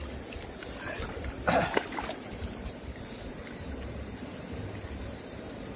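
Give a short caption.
Slurping as cooked snails are sucked out of their shells.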